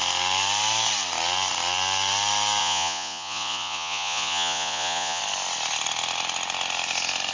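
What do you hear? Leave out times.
Stihl two-stroke chainsaw cutting through a log, its engine pitch wavering up and down as the chain bites into the wood.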